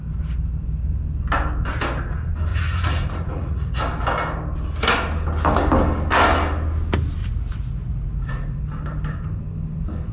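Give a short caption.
Galvanized steel gutter and its metal hangers being handled and fitted by hand: scattered clinks, scrapes and rubs of sheet metal.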